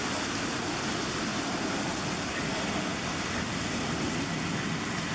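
Heavy rain hissing steadily, mixed with the roar of an Airbus A321's jet engines at takeoff power as it accelerates down the runway.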